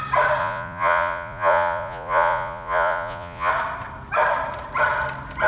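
A dog barking repeatedly at an even pace, about nine barks, roughly one every two-thirds of a second.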